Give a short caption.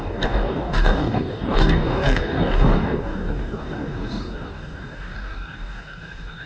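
Bicycle ride heard from a handlebar-mounted camera: road rumble and wind buffeting the microphone, with irregular knocks and rattles from bumps in the road.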